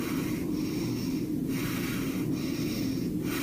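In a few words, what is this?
breathing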